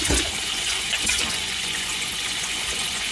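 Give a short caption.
Kitchen tap running in a steady stream into a metal colander of cut vegetables in a stainless sink.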